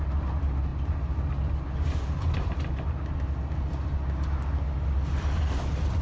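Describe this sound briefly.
Scania N94UD double-decker bus's nine-litre five-cylinder diesel engine pulling the bus along, heard from inside the passenger saloon, its low note shifting a few times as the bus changes speed.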